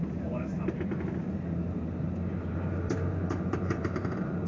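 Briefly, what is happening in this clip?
Airliner cabin noise.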